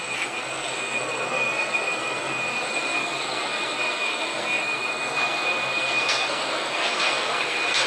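Automatic rotary bottle-rinsing machine running: a steady noisy hum with a constant high whine, and a few sharp clinks in the second half.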